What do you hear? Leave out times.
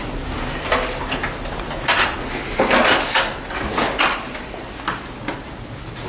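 Hotel room door being unlocked and opened: a string of sharp clicks and knocks from the lock, handle and door.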